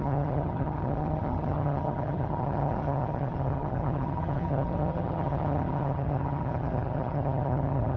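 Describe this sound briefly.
Hummer H1 cruising at freeway speed with the top down, heard from the cab: a steady engine and drivetrain drone mixed with road and wind noise.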